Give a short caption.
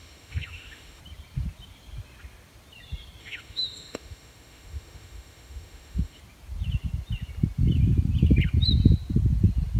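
Small songbirds chirping with short high calls and quick whistled notes.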